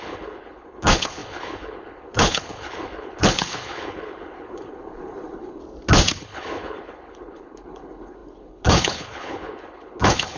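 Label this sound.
rifle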